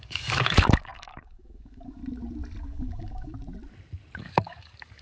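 A person plunging off a boat into the sea: a loud splash about half a second in, then muffled bubbling and gurgling heard from underwater, with a few sharp clicks near the end.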